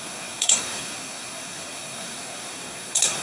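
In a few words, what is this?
computer mouse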